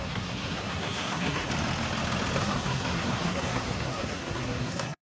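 Vehicle engine idling steadily, with a constant low hum under a broad even hiss; it cuts off abruptly about five seconds in.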